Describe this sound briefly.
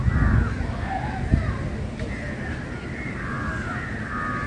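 Birds calling over and over, short harsh calls overlapping one another.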